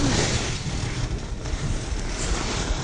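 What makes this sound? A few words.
wind noise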